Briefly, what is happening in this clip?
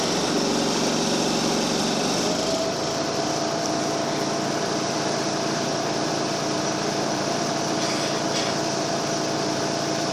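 Cabin noise inside a Karosa B941E articulated city bus standing in traffic.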